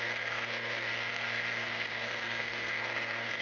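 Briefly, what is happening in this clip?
Electric motor and propeller of a Ranger EX FPV plane running at steady cruise throttle, a constant whine recorded by the onboard camera.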